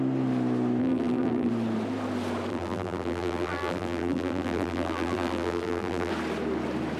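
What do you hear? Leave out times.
Boat engines running.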